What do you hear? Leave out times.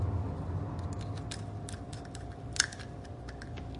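Scattered small clicks, taps and rustles of electrical wires being handled and fitted into the screw terminals of a modular latching relay, with a screwdriver working the terminal screws. A faint steady tone runs underneath.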